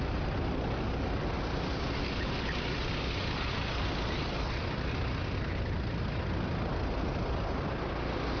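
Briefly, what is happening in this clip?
Racing kart engine running flat out on track, loud and steady.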